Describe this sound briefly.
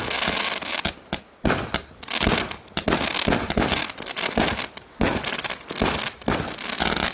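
A 138-shot, 0.8-inch multi-shot fireworks cake firing.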